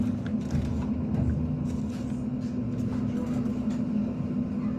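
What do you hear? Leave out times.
Citadis 302 tram running along the line: a steady low hum and wheel-on-rail rumble, with scattered light clicks.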